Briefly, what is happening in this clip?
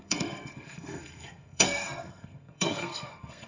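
Water poured into a hot metal pan of fried curry masala.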